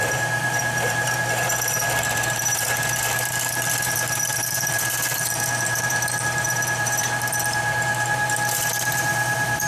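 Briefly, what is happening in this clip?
Machine spindle starting up and a drill cutting steadily into a cylinder head, enlarging an old 10 mm rocker stud hole for a 7/16-inch stud.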